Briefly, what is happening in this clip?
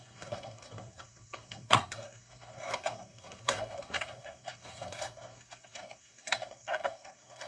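Irregular clicks, taps and light rattles of a steel bandsaw blade being worked into the blade guides and over the wheels of a Milwaukee M18 Deep Cut portable bandsaw, the blade knocking against the tool's housing. There are a couple of quieter pauses.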